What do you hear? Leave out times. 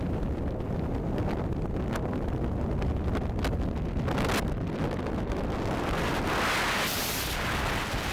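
Wind rushing and buffeting over the microphone of a moving motorcycle at road speed, with engine and road noise underneath.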